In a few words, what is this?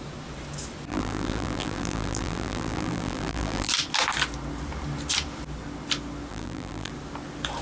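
kitchen wrap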